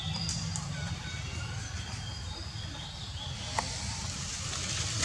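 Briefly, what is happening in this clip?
Birds chirping and calling in short thin notes over a steady low background hum.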